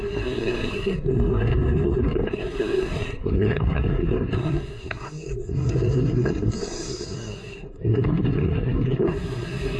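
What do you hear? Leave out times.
A scuba diver's regulator breathing underwater.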